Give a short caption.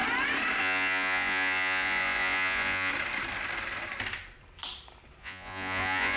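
Electric bike's chain-drive motor run up on the throttle in a test after a rear-wheel replacement, spinning the chain and new rear wheel. Each run starts with a rising whine that settles into a steady whine.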